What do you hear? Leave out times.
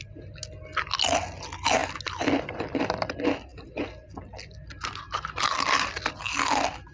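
Crispy snacks being bitten and chewed.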